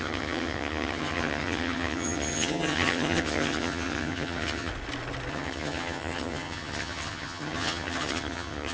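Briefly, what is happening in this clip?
Mountain bike being ridden along a dirt trail: steady rolling noise with a low hum, and frequent knocks and rattles as the bike goes over bumps.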